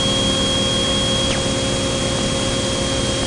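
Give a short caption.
Beech T-34 Mentor's engine heard as a steady drone during a full-power climb, with a thin high whine running over it, picked up through the aircraft's intercom with electrical hum and hiss.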